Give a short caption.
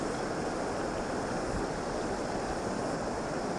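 Steady rush of a shallow, stony stream flowing around the wading angler.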